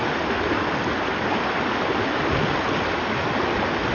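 River water running with a steady rushing.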